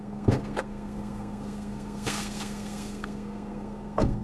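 Car engine idling with a steady low hum, heard from inside the cabin, with a few sharp knocks of doors being worked: two quick ones about half a second in and a louder one near the end.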